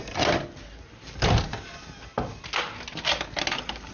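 A run of sharp clicks and knocks, the loudest about half a second in. A door's locks and latches are being undone and a wooden brace board is pulled from under the doorknob and set against the wall.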